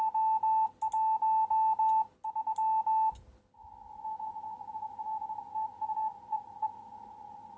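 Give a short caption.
Morse code (CW) beeps of a single tone just under 1 kHz from an amateur radio transceiver on the 10-metre band, keyed on and off in quick dot-and-dash groups as a contest exchange with a distant station goes back and forth. Louder passages alternate with quieter stretches over a faint background hiss.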